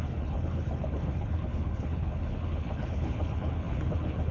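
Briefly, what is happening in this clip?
Steady low rumble of tyre and engine noise heard inside a car cruising at highway speed.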